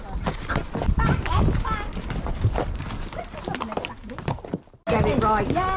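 Several horses' hooves clip-clopping at a walk on a stony track, the shod hooves striking loose stones and gravel in an uneven patter. The sound cuts out for a moment near the end.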